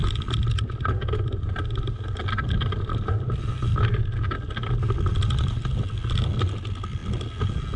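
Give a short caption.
Mountain bike riding over a dirt woodland trail: continuous tyre rumble and rattling of the bike over bumps and roots, with wind on the microphone.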